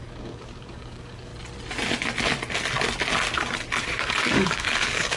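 Plastic wrapping being pulled off and crinkled by hand: a run of irregular crackling rustles and small clicks, starting about two seconds in.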